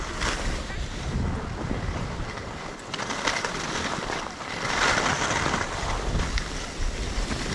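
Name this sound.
skiing on snow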